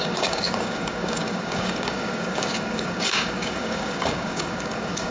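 Cardboard camera box being opened by hand: the inner box sliding out of its sleeve with soft scraping and rustling, and a few small clicks, one sharper than the rest about three seconds in.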